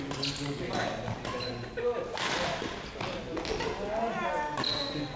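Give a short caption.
Badminton rackets striking shuttlecocks and players' shoes thumping on the court floor, many separate sharp hits and thuds through the whole stretch, with voices calling around a large indoor hall.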